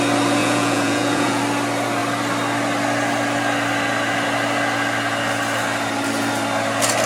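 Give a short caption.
Vintage Hoover Concept upright vacuum cleaner running with a steady hum.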